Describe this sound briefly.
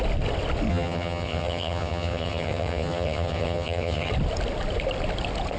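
River water flowing and lapping, a soft steady rush with small faint splashes.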